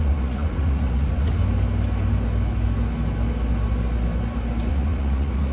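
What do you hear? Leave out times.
A steady low hum throughout, with a few brief clicks of a wooden fork against the plate and soft chewing of meatloaf.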